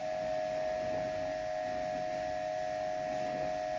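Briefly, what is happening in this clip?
Electric pressure washer running: a steady high whine over the hiss of the water jet.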